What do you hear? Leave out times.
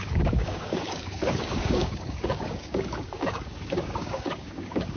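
Water lapping and splashing against the hull of a fishing kayak moving over open sea, in many short irregular splashes over a steady low hum.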